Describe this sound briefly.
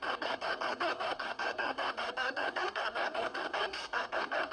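PSB7 spirit box sweeping through radio frequencies.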